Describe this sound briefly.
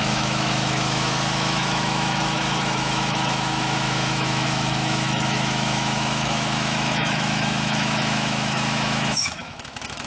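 Craftsman GT6000 lawn tractor's Kohler 725cc two-cylinder gas engine running steadily.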